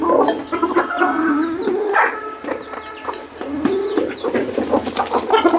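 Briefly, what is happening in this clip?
A flock of desi chickens clucking as they forage, short calls coming in quick runs.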